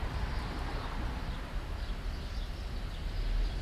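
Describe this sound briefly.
Outdoor background of a steady low rumble.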